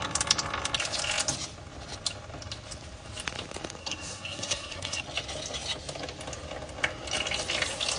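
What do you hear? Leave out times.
Engine oil trickling and dripping from beneath a riding mower's engine, with a few small clicks of handling.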